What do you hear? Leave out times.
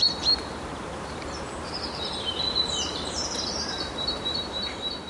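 Outdoor ambience of small birds chirping and trilling at intervals over a steady background hiss.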